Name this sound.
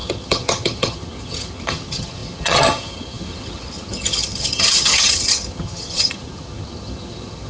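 springform pan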